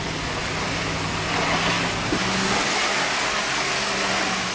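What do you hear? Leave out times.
1987 GMC Jimmy's engine revving hard under load, its note stepping up a couple of times, as the truck tries to climb a steep, slick mud hill. Under it is a heavy rush of tires spinning in the mud and flinging it against the body and windshield, the tires losing traction. Heard from inside the cab.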